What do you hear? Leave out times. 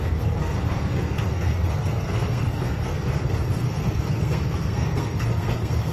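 Freight container wagons rolling past on the rails: a steady rumble of wheels and bogies with dense clicking.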